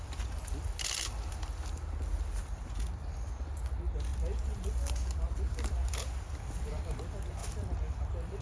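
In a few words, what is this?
outdoor ambience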